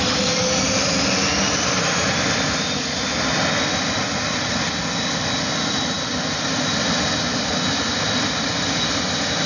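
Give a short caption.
Jet car's turbine engine spooling up with several rising whines that settle into a high steady whine.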